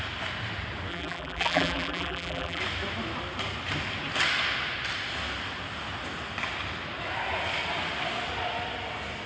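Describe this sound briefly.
Ice hockey play echoing in an arena.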